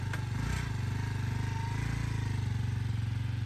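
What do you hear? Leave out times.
Small motorcycle engine running at a low, steady speed with a fast, even pulse.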